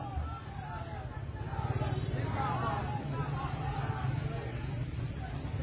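A crowd of men shouting slogans such as "Zindabad", many voices overlapping, over a steady low rumble.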